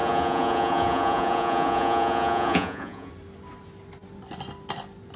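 Electric water-dispenser pump on a large water bottle running with a steady hum while water pours into a flask, then cutting off abruptly with a click about two and a half seconds in. A few light clicks of the flask and its lid being handled follow.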